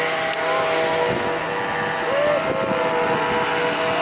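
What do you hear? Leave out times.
Paramotor's small two-stroke engine and propeller running.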